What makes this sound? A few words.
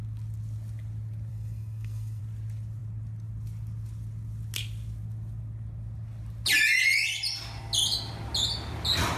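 pruning shears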